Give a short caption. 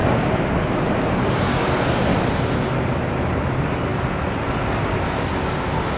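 City road traffic running steadily.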